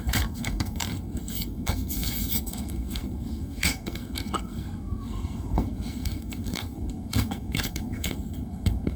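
Disc cases being handled: scattered sharp clicks and taps, about eight in all, over a faint rustle, the loudest about four seconds in and again past seven seconds.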